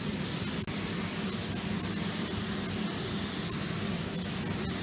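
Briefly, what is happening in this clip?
Gravity-feed paint spray gun hissing steadily as it lays a coat of paint, over a steady low hum.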